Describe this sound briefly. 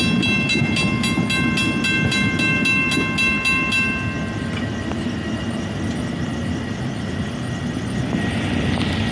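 Railroad crossing bells ringing in rapid, evenly spaced strokes over the low rumble of a Long Island Rail Road M7 electric train pulling away.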